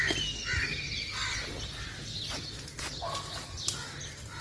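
Crows cawing in the background, several calls mostly in the first half, over the hum of the open air.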